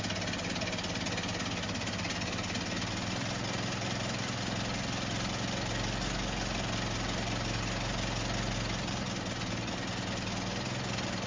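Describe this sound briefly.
1923 Ford Model T's four-cylinder side-valve engine idling steadily.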